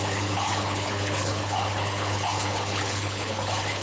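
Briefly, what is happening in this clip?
Vibratory tablet counting machine running: a steady low hum from its vibrating feeder trays under a constant hiss of tablets moving along the steel channels.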